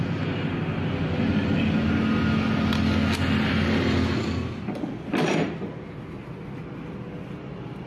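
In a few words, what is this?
engine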